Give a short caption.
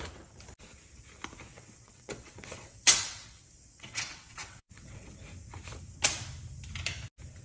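Paper banknotes and a leather zipper pouch being handled on a hard desk.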